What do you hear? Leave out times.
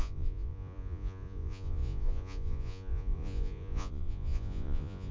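Wind buffeting the microphone of a camera on a moving bicycle: a loud, steady low rumble, with road noise and scattered sharp clicks and knocks from the bike and its mount over the concrete.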